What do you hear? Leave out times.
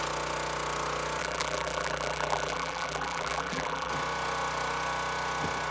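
Small gas engine of a hydraulic log splitter running steadily under the pump's load while ash rounds are split.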